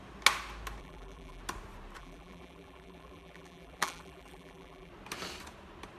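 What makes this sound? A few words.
laptop cover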